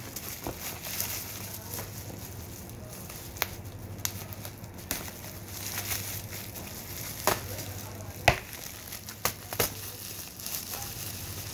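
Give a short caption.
Bubble-wrap plastic around a parcel being handled and cut open with scissors: crinkling and crackling, with a handful of sharp snaps.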